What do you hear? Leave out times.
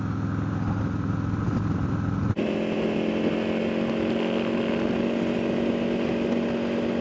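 Harley-Davidson Road King Special's V-twin running on slip-on exhausts at road speed.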